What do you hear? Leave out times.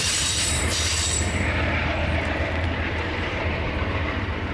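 Amtrak Superliner passenger cars rolling past on jointed track.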